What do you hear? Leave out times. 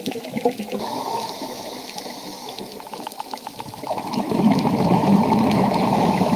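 Scuba diver breathing underwater through a regulator.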